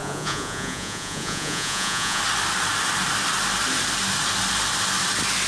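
Baking soda and vinegar fizzing as the mixture foams up, a faint steady hiss that builds over the first two seconds or so and then holds.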